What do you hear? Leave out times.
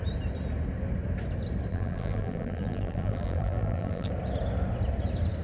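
Outdoor ambience: a steady low rumble, with many short bird chirps and calls scattered throughout.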